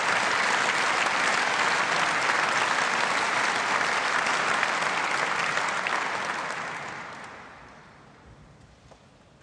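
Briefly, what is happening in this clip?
Large audience applauding steadily.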